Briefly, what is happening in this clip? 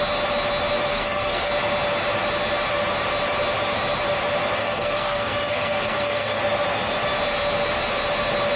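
Steady jet turbine whine around a parked Lockheed C-5A Galaxy: a loud rush of air with several high, unchanging whistling tones.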